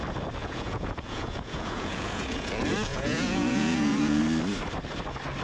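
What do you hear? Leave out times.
A GasGas EC300 TPI fuel-injected 300 cc two-stroke enduro bike being ridden hard, its engine revving up and easing off again and again with quick rising revs at each burst of throttle, over steady wind rush on the microphone.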